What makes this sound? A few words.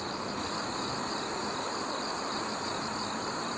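crow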